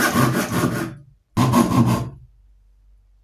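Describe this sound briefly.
Japanese handsaw cutting through a block of softwood by hand.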